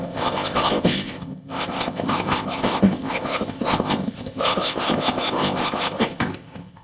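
A rough rubbing, rasping noise made of quick, uneven strokes, with a few brief breaks.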